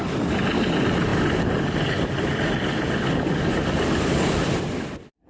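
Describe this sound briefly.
Passenger train running on the rails, heard from aboard its Chinese-built carriages: a loud, steady running noise.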